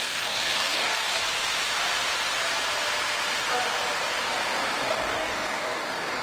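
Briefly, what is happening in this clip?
Loud, steady hiss of compressed air venting from the train's pneumatic (air brake) system, fading slowly.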